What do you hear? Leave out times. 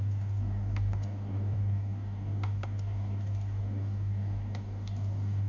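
Soft clicks of fingertip presses on an illuminated membrane switch keypad, about a dozen spread irregularly, over a steady low hum that is the loudest thing heard.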